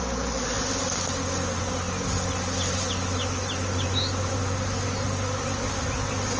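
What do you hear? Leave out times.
Swarming honey bees buzzing: the steady, continuous drone of many bees flying around the cluster as the swarm settles.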